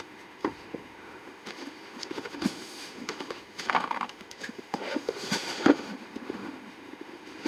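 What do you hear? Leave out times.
Hands handling and opening a cardboard box: irregular rustling, scraping and tapping of cardboard, with several sharp knocks.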